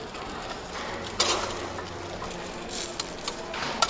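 Batter sizzling as it fries on a hot flat griddle plate, with a few sharp clicks about one and a half seconds in and again near the end.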